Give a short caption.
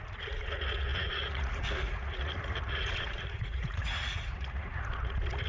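Choppy sea water sloshing and splashing around a camera held at the surface, with a steady low rumble of wind on the microphone.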